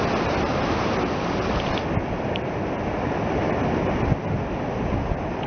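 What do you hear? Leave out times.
Mountain creek whitewater rushing over rocks in a steady, loud cascade.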